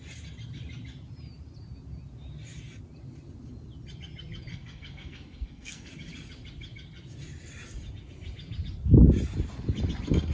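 Chainsaw chain being sharpened with a hand round file: short scraping strokes spaced a second or so apart, with birds chirping. About nine seconds in there is a louder low rumble, the loudest moment.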